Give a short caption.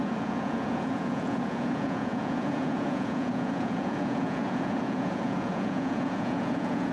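Caterpillar 320CL tracked excavator working.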